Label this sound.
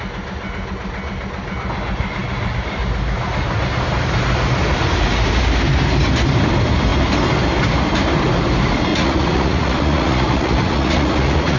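freight train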